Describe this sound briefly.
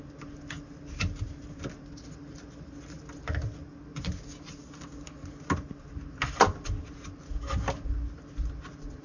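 Irregular small clicks, taps and knocks of a screwdriver and plastic drain fittings being handled while the garbage disposal's drain connections are tightened.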